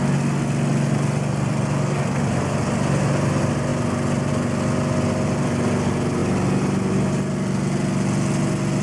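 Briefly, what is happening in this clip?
Petrol engine of a Kärcher street vacuum running at a steady speed, driving the suction, with a continuous even drone.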